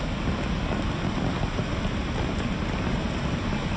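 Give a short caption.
Steady rain falling on a steel suspension footbridge's chequer-plate deck and the forest around it.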